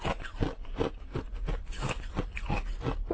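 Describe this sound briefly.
Ice bars coated in matcha powder being bitten and chewed close to a clip-on microphone: a dense, continuous run of crisp ice cracks and crunches.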